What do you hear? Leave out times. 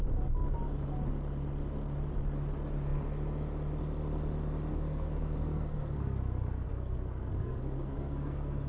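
Motor vehicle engine hum from street traffic, low and steady, shifting in pitch several times.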